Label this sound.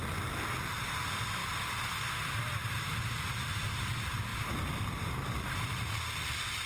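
wind noise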